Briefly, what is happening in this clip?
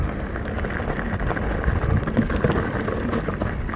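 Mountain bike riding a dirt singletrack trail: a steady rush of wind and tyre noise on the camera microphone, with irregular low thumps and rattles.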